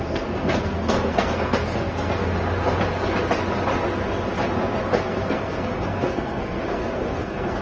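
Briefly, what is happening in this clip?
Durango and Silverton narrow-gauge steam train running, heard from aboard the cars: a steady rumble and clatter of wheels on the rails.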